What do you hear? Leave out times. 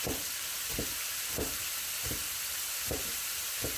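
Chicken, turkey bacon and vegetables frying in oil in a skillet: a steady sizzling hiss.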